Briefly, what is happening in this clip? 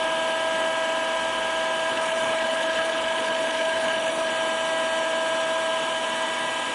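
Electric motor and hydraulic pump of a forging press running steadily, a constant whining hum that switches on abruptly, with a few short sharp metallic clicks as steel is handled at the dies.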